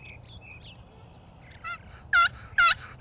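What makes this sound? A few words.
turkey call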